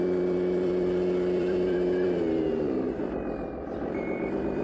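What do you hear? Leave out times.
RC Hino Victor 380 dump truck's sound unit playing a diesel truck engine, running steadily.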